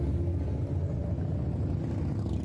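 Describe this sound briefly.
Motorcycle engines rumbling steadily as a string of motorcycles rides past one after another.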